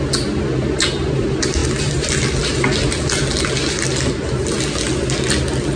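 Candy being chewed: irregular wet clicks and smacks of a mouth working on chewy sweets, over a steady low hum.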